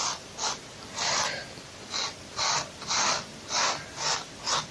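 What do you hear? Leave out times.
Soft brush sweeping over freshly laid gold metal leaf, brushing off the loose excess.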